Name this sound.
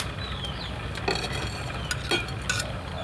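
rooster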